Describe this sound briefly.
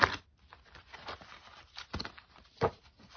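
A deck of oracle cards being shuffled by hand: irregular bursts of cards sliding and rustling against each other.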